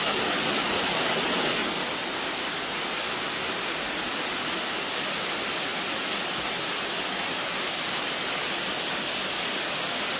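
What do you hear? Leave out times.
Rain mixed with small hail falling steadily on parked cars and pavement, an even hiss.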